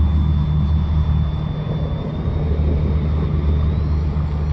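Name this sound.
vehicle engine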